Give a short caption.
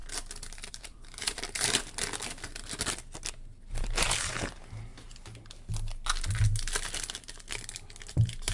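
Foil trading-card pack wrappers being torn open and crinkled by hand, in irregular crackling bursts.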